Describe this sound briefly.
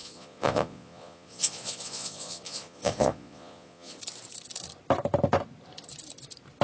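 Sand and grit trickling out of a Cat Pumps hot-water pressure washer wand's brass valve body in short hissing pours, broken by several sharp knocks as the metal wand is tapped on a plywood bench to shake it loose. The sand packed in the valve is what kept the trigger pin from moving freely.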